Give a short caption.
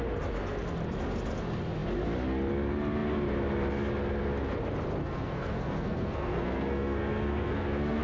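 Engine of an off-road dune race vehicle heard on board, running hard at high revs. Its pitch dips and climbs back several times as the throttle is eased and reopened.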